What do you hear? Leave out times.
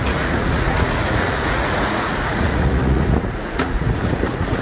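Wind buffeting the microphone over the rush and spray of water along the hull of an IMX 40 sailing yacht moving fast, around 12 knots, with scattered sharp ticks.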